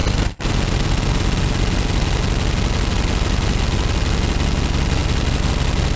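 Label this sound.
automatic gun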